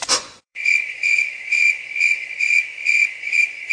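A steady, high-pitched chirping trill that pulses about twice a second, starting suddenly about half a second in and stopping abruptly near the end.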